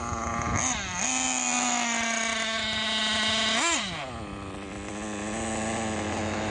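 Kyosho MP9 TKI4 nitro RC buggy's glow engine running at a high, buzzing pitch. The pitch dips briefly about a second in, then rises and falls sharply about four seconds in before settling lower. The engine is freshly bedded in and its carburettor tuning is still in progress.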